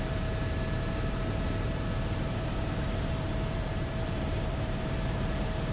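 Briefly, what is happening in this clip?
Tour helicopter in flight: its rotor and turbine engine running steadily, a loud low rumble with a steady high whine over it.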